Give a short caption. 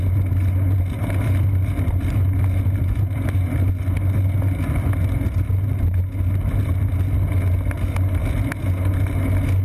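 Steady, loud low drone of wind and riding vibration picked up by a seat-post-mounted GoPro camera on a bicycle rolling along a concrete path.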